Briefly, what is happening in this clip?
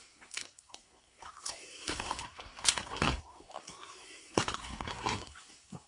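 Close-miked biting and chewing of crunchy chicken, with irregular sharp crunches throughout.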